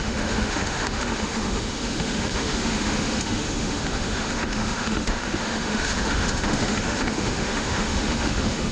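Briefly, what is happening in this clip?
Wind rushing over the microphone together with the rolling and rattling of a mountain bike ridden fast over a dirt trail.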